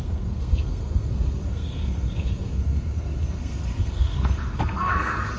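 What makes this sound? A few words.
crow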